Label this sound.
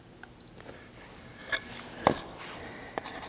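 laser measure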